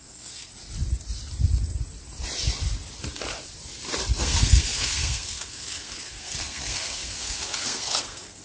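Hands digging sweet potatoes out of the ground: rustling of leafy vines and soil, with scattered dull low thumps as the tubers are handled and dropped into a woven basket, and a longer stretch of rustling from about four to eight seconds in.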